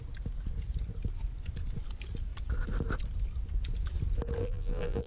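Close-up chewing and crunching of crisp, tamarind-roasted mantis shrimp: irregular crackles several times a second over a steady low rumble.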